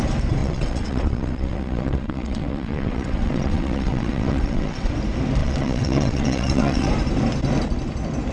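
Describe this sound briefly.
Wind buffeting the microphone of a bike-mounted action camera riding at speed in a bicycle race pack, a steady rumbling rush with tyre and road noise. Spectators' voices and shouts come through faintly behind it.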